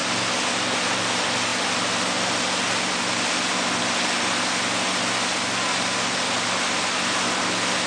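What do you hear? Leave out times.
Tow boat's inboard engine running steadily under way, its low hum under a constant rush of churning wake water and wind.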